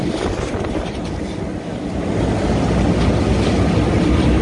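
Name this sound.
reversing alarm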